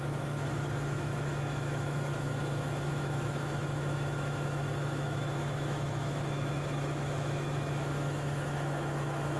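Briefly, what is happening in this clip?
GE H80 turboprop engine of a DeHavilland Turbine Otter running steadily at low power, heard from inside the cockpit.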